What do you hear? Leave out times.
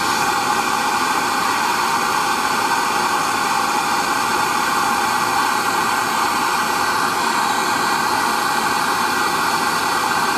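Gas torch burning with a steady hiss.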